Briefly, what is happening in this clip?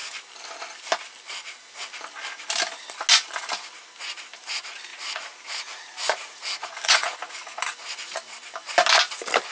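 Wooden workpieces and dowels being handled and fitted together on a workbench: irregular knocks, taps and clatters of wood on wood and on the bench top.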